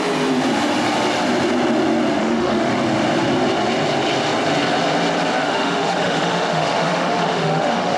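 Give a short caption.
A pack of winged sprint cars' V8 engines racing on a dirt oval, a continuous loud blare whose pitch rises and falls in waves as the cars get on and off the throttle through the turns.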